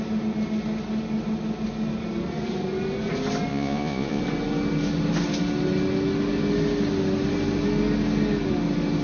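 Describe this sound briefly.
Scania N230UD double-decker bus making the vacuum-cleaner-like whine that enthusiasts call "hoovering", heard from the upper deck.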